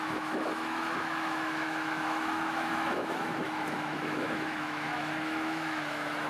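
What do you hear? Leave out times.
Opel Astra's engine held at high, steady revs in a stationary burnout, its front tyres spinning on the asphalt.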